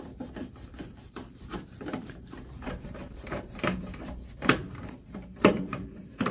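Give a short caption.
Hands unplugging the power cable connector of a furnace draft inducer motor: irregular rubbing and rustling of wires and plastic.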